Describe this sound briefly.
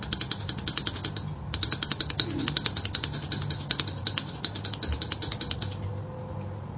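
Metal palette knife working thick wet acrylic paint, making fast sticky clicking and scraping as it mixes and spreads.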